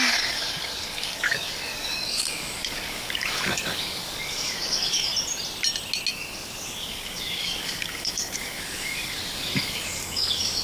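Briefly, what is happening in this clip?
Garden birds chirping steadily throughout.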